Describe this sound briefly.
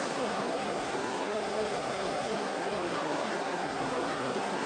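XK X350 quadcopter's electric motors and propellers buzzing steadily as it lifts off and flies.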